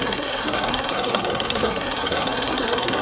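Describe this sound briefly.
A steady, unchanging mechanical hum with a few faint whining tones running through it.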